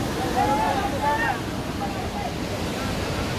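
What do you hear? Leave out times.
Steady rush of a waterfall and its stream in muddy flood.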